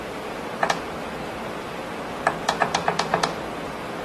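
Clicks from a FrSky Taranis X9D Plus radio transmitter's buttons as a mixer value is stepped up. Two quick clicks come about a second in, then a fast run of about seven clicks, roughly seven a second, from about two and a half seconds in.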